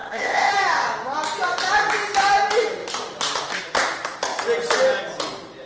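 A small group clapping in uneven claps, with loud voices calling out and exclaiming over it.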